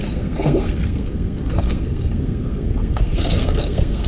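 A hooked bass splashing and thrashing at the water's surface beside a boat as it is grabbed by hand, the splashing strongest near the end, with a few sharp slaps or clicks before it over a steady low rumble.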